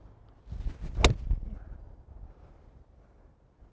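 A golf iron, a 4-iron, strikes a teed ball once with a single sharp click about a second in. The shot is a low stinger hit off the tee.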